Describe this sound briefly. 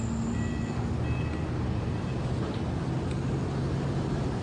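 Matador ME210LC-1 excavator's diesel engine running steadily under hydraulic load while it digs, with a few sharp knocks as the bucket strikes the soil and the old sewer pipe.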